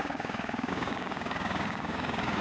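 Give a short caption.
V-22 Osprey tiltrotor hovering low, its rotors and turbine engines making a loud, steady drone.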